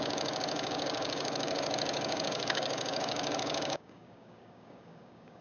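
Electric sewing machine running at a steady speed for about four seconds, stitching a silk tie strip onto a denim panel, with a fast, even needle rhythm. It starts and stops abruptly.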